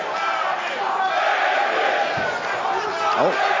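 Arena crowd noise: a dense, steady wash of audience voices with scattered shouts. A single dull thud sounds about two and a half seconds in.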